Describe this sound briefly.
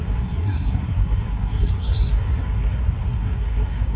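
Steady low rumble of a car's engine and road noise heard from inside the moving cab.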